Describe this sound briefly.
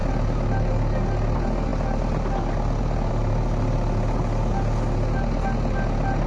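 Diesel engine of a JCB 3DX backhoe loader running steadily at a constant speed.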